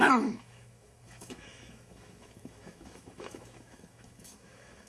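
Chihuahua puppy gives one short, loud bark that falls in pitch, then the quieter, irregular clicking of his paws on a wooden floor as he runs.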